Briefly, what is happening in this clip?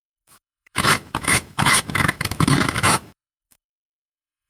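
Fingers scraping crushed fruit around a stone mortar and onto a plate.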